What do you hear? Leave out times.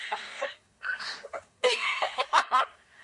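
Cockatiel chirping and sneezing: short hissy sneeze bursts between brief squeaky calls, with laughter mixed in.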